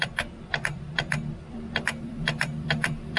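Fingertips tapping on the hard plastic gauge pod: about eighteen sharp, irregular clicks, many in quick pairs like drumming fingers, over a low steady hum.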